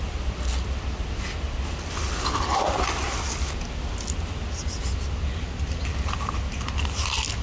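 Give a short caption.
Dry cat kibble rattling and crunching as it pours from a plastic scoop onto stone, with scattered clicks.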